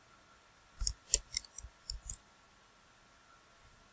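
A rapid run of computer mouse clicks, about a second in and lasting about a second and a half, while lines are selected and drawn in a CAD sketch. Faint room tone otherwise.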